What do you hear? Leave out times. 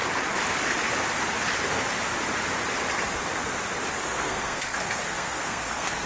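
Stream water rushing and splashing over rocks.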